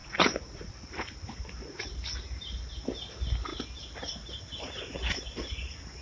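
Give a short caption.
Outdoor garden ambience: footsteps on soil and bumps of a handheld phone make several sharp thumps.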